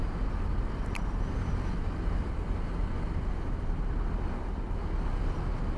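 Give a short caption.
Steady riding noise from a KTM 390 Adventure at road speed: wind rushing over the handlebar-mounted microphone, with the bike's single-cylinder engine running underneath.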